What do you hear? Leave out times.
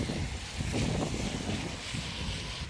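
Wind buffeting the microphone in gusts, over the noise of street traffic on wet roads.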